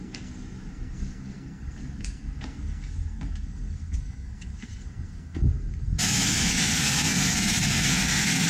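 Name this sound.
fountain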